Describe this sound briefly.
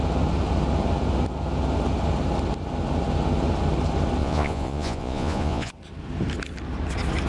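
Chevrolet Suburban's engine running steadily with a deep, even exhaust rumble.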